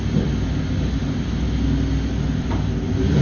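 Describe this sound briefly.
Ford Boss 429 semi-hemi V8 running on an engine dyno, heard through the test-cell window. It runs steadily at low speed with a few short blips of the throttle.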